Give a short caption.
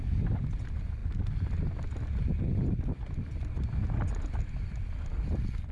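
Mountain bike rolling fast over dirt singletrack, with wind rumble on a helmet-mounted camera's microphone. Irregular clattering knocks come from the bike jolting over roots and rocks.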